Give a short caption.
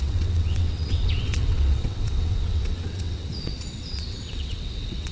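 Small twig-and-kindling campfire crackling, with scattered sharp pops throughout.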